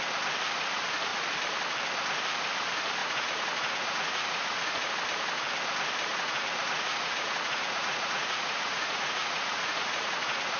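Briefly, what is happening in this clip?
Steady rush and splash of water from a rock waterfall pouring into a swimming pool.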